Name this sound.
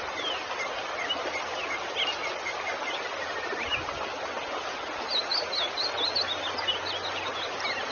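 waterfall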